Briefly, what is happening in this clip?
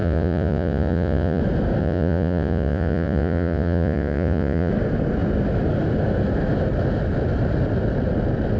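Bajaj Pulsar 200NS single-cylinder motorcycle engine running steadily at cruising speed, mixed with steady wind rush over the microphone.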